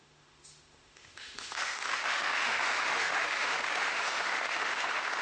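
Audience applauding, building up about a second in and staying at full clapping after that.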